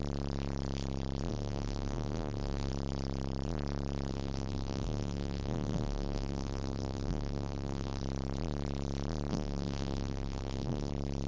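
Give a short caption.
Two 15-inch AA Chaos subwoofers playing a loud, steady deep bass tone inside the car cabin, with buzzing and rattling on top from the overloaded microphone and vibrating interior.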